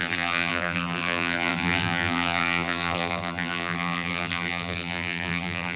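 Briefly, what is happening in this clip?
Steady outdoor background noise: an even, low rush of distant road traffic, with no single sound standing out.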